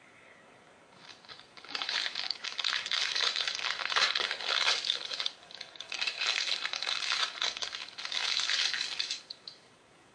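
Crinkly plastic being handled close to the microphone, crackling in two long stretches, the first starting about a second in.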